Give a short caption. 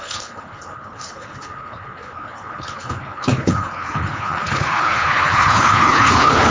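A motor vehicle passing close by.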